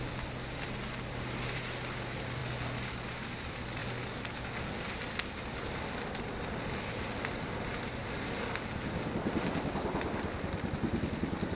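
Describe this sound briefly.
Wildfire flames burning through brush and trees: a steady hissing crackle of burning vegetation with scattered sharper pops.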